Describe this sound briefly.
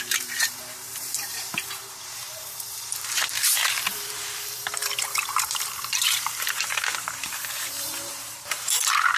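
Light clinks and taps of things being handled.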